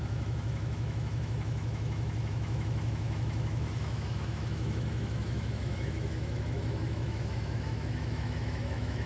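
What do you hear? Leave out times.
GMC Sierra's 5.3-litre V8 idling through a loud aftermarket exhaust, with a steady, low pulsing note while the truck rolls slowly in reverse.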